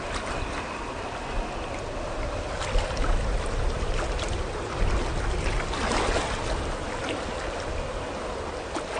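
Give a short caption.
Ambient water soundscape.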